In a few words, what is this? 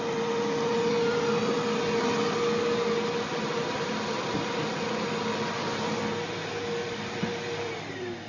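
vacuum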